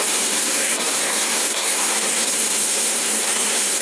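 Noodles frying in a hot wok with a steady sizzle, while a metal ladle stirs and tosses them, clinking against the wok a few times in the first couple of seconds.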